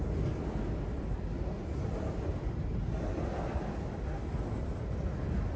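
Freight train cars rolling past, a steady low rumble of steel wheels on the rails.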